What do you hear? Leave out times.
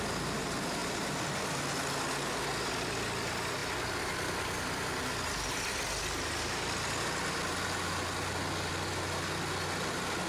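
Farm tractor engine running as the tractor drives over the concrete floor of a silage clamp, working a scraper blade over it, with a steady scraping noise under the engine.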